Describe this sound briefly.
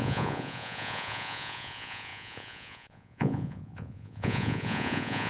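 Cordless drill boring out spot welds in the steel engine crossmember with an oversize bit ground to an aggressive cutting angle.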